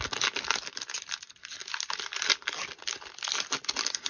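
A 2021 Topps Update Series foil card-pack wrapper being torn open and crinkled by hand, making a continuous run of crackles and rustles.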